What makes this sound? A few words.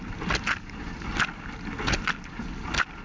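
dishwasher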